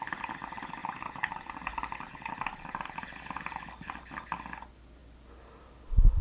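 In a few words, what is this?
bubbler pipe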